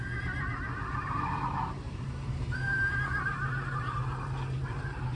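Two horse-whinny sounds, each about two seconds long with a wavering pitch, the first falling at its end, over the steady low rumble of classic car engines pulling out slowly.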